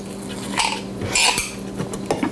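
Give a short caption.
A utensil scraping and clinking inside a jar as thick, dry tahini is dug out and dropped into a food processor bowl, with a steady low hum underneath.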